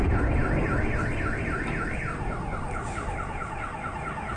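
Car alarm wailing in a fast repeating up-and-down pattern, about four sweeps a second. Under it, the low rumble of a blast dies away in the first second.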